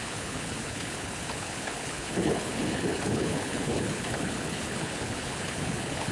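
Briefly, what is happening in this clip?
Heavy rain falling steadily, with rolling thunder.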